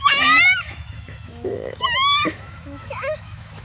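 A toddler's high-pitched babbling calls, three short squealing sounds with rising and falling pitch.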